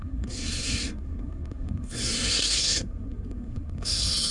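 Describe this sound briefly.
Barn owl nestlings hissing.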